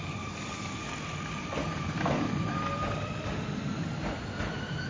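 Sotetsu navy-blue electric train at a station platform: a steady low rumble with a thin high whine that slowly rises in pitch, and a few clicks near the middle.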